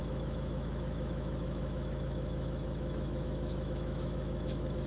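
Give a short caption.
Car engine idling steadily, an even hum.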